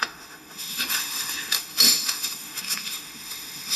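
Light metallic clicks and clinks of steel head bolts and flat washers being handled as they come out of a small diesel engine's cylinder head, with one sharp click about two seconds in.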